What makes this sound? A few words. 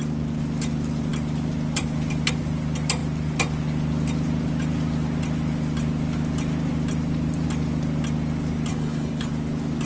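hum and ticking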